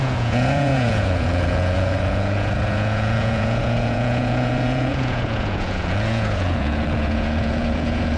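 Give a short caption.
VW-based dune buggy's engine running as the buggy drives along.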